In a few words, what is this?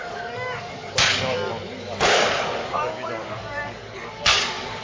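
fireworks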